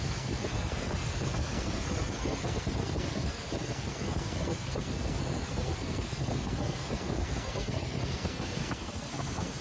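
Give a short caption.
Wind buffeting the microphone on a pontoon boat under way, with water rushing and splashing beneath it as a steady rush dotted with small sharp splashes.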